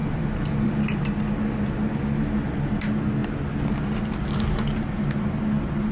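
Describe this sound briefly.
Small metallic clicks and taps of hands working a piston and wrist pin onto a bike-engine connecting rod.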